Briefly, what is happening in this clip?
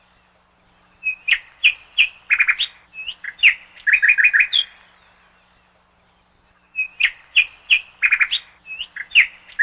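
Bird chirping.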